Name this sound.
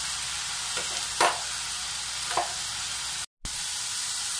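frying food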